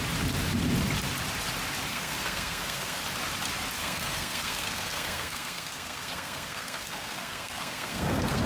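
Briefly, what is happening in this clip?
Thunderstorm: steady rain with the tick of drops, and thunder.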